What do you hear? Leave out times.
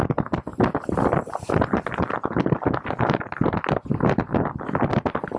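Mountain bike rattling and clattering over rough ground: a rapid, irregular run of knocks, with some wind on the microphone.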